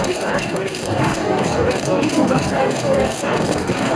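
Coffee beans being crushed with a muddler in a metal shaker tin: a run of short knocks and rattles. Voices of people talking in the bar run underneath.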